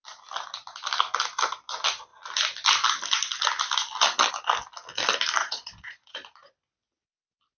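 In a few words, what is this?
foil packet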